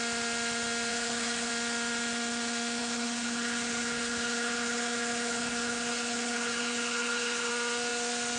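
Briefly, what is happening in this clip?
Propane-fuelled valveless pulsejet (Beck Technologies 4 lb thrust Thermojet) self-starting on spark and fuel: a few sharp clicks and a short hiss.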